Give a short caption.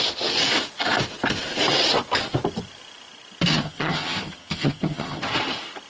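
Snow brush sweeping snow off a car windshield, heard from inside the car: bouts of gritty brushing and scraping on the glass, with occasional knocks and quiet pauses between strokes.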